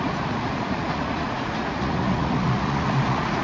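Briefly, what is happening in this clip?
Class 37 diesel locomotive's English Electric V12 engine droning steadily as it hauls a train of coaches away, with the coach wheels clicking faintly over the pointwork.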